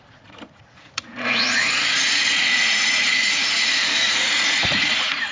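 Electric power saw cutting a 2x8 board: a click, then the motor whines up about a second in, runs steadily through the cut, and winds down near the end.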